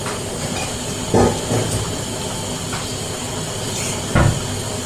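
Two dull knocks of kitchen items being handled, about three seconds apart, over a steady low hiss.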